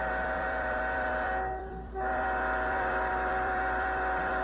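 Train horn sounding a chord of several notes: a long blast, a short break about two seconds in, then a second long blast. A steady low electrical hum lies underneath.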